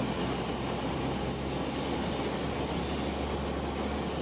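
Cessna light aircraft's piston engine and propeller droning steadily, heard from inside the cabin.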